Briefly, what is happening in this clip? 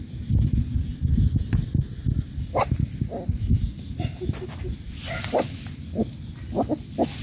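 Young puppies making short whimpers and squeaks, among scattered knocks and rustles.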